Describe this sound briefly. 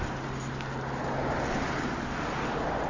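Road traffic: cars passing close by on an asphalt road, their tyre and engine noise swelling and fading as each goes by.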